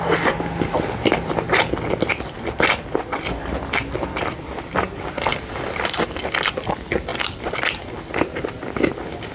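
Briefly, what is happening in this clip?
A person eating close to the microphone: crisp crunches as food is bitten and chewed.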